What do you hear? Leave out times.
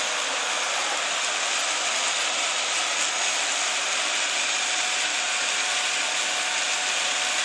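Vacuum cleaner running steadily, a loud rushing noise with a high whine.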